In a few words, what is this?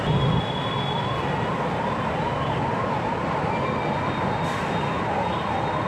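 siren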